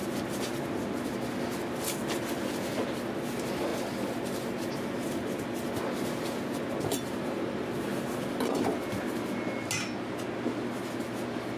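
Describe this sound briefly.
Kitchen clatter of metal pans, bowls and utensils.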